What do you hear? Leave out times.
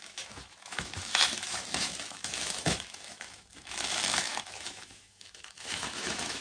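Black plastic wrapping being cut with scissors and torn and crinkled off a cardboard parcel, in irregular rustling bursts with a few sharp clicks.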